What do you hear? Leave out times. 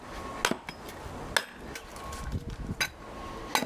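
Hand axe hewing a split billet of dry ash wood on a chopping block.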